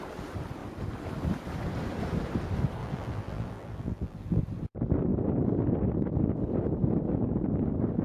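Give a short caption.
Wind buffeting the microphone aboard a small sailboat under sail, mixed with water rushing along the hull.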